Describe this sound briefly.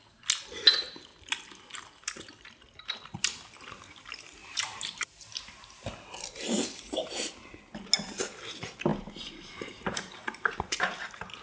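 Close-up eating sounds of tteokbokki and fried chicken being eaten: irregular chewing and mouth noises.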